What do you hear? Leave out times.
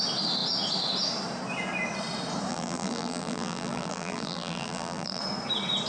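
Small woodland songbirds chirping and singing in short, repeated phrases over a steady background hiss.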